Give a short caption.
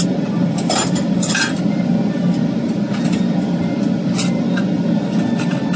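Cutlery and dishes clinking and tapping in scattered sharp clicks.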